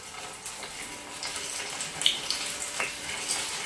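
Hot oil sizzling in a frying pan as sesame-coated rice balls are lowered in, with a few sharp crackles and pops.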